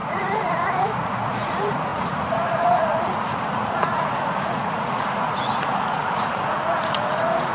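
A toddler's wordless vocalizing: a few short, wavering high-pitched sounds, over a steady background hiss.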